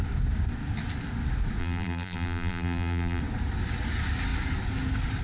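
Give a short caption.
Light metal clicks and a brief sliding scrape from the aluminium arm of a manual RV awning being handled.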